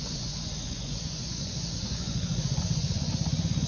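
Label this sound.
engine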